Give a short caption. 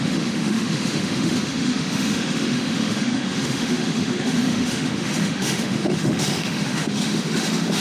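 Freight cars of a long train rolling past.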